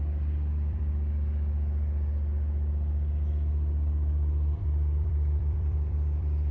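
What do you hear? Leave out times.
A steady, low mechanical hum, like a motor or engine running, unchanging throughout.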